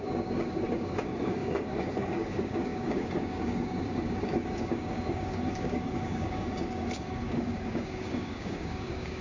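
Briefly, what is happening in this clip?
Machinery of a running rotary continuous drum charcoal pyrolysis plant.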